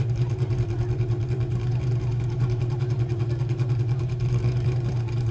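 A car engine idling steadily with a low, even throb.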